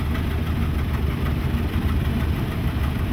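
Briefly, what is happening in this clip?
The B-25 Mitchell's twin Wright R-2600 radial engines running at low power while the bomber taxis, heard from inside the cockpit as a steady, low-pitched engine sound.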